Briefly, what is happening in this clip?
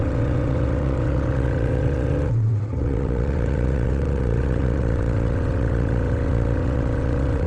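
Kawasaki W650's air-cooled parallel-twin engine running at speed through a POSH W1 aftermarket full exhaust, heard from the rider's seat. The engine note holds steady, dipping briefly several times as the throttle is rolled off and picked up again.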